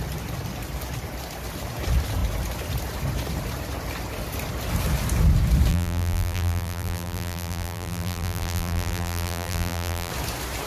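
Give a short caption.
Heavy downpour falling steadily on leaves and surfaces.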